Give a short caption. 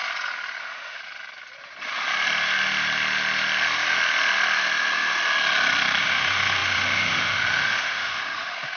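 Small handheld power saw cutting dry date palm wood at the base of the trunk.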